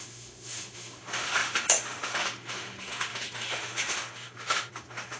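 A plastic shopping bag rustling as packs of hard-bait fishing lures are dumped out of it, followed by a run of sharp clicks and clatters as the hard plastic packages knock together and are handled.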